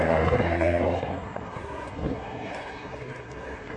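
A steady engine drone that fades away after about a second and a half. Then low outdoor background with a single faint click.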